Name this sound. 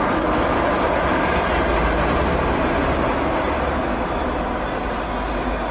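freight train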